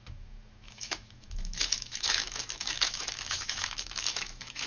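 Foil wrapper of a baseball card pack being torn open and crinkled by hand: a few sharp crackles about a second in, then about three seconds of dense tearing and crinkling.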